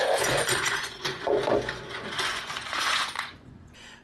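Metal screws poured from a box into a plastic bowl, a dense rattling clatter of many small clinks that stops about three and a half seconds in.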